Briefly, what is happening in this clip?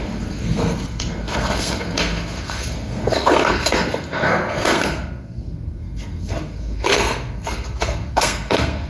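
Paper and a small cardboard box being handled: a string of short rustles and sharp knocks.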